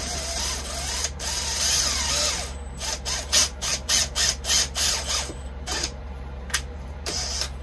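Power drill boring a pin hole through a wheel hex held in a drilling template. It runs in stops and starts: a long run, then a string of short trigger pulses about three a second, then a final short run.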